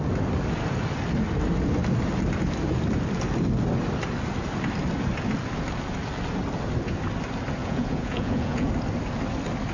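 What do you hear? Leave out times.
Heavy rain falling with deep rolling thunder. The rumble eases off.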